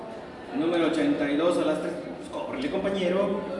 Granjas México, Ciudad de México, D.F., Mexico - Fittipaldi Press Conference